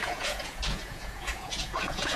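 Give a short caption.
Thin cardboard packaging and a folded paper insert rustling and crinkling as they are handled and unfolded: a string of irregular small crackles and clicks.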